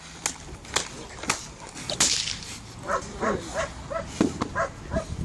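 Four sharp cracks about half a second apart, then a dog's short, high whines, about four a second, while it grips and tugs a bite sleeve in protection work.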